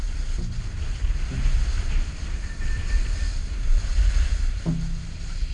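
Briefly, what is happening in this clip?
Wind buffeting a helmet-mounted camera's microphone and a snowboard sliding and scraping over snow on a downhill run, with a heavy rumble.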